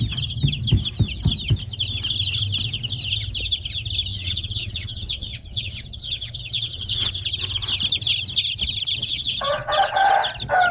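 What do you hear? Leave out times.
A crowd of baby chicks peeping continuously, many high chirps overlapping.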